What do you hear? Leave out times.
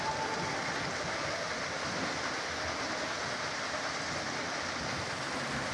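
Spinning roller coaster car running along its steel track, a steady noise of wheels on the rails.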